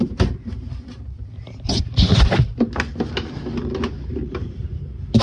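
Phone handling noise: scattered light taps and knocks as the phone is moved around, with a loud rustle near the end as something rubs over the microphone.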